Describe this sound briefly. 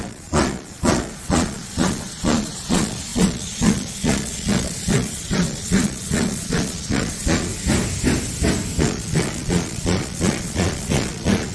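Ivatt Class 2MT 2-6-0 steam locomotive starting a train.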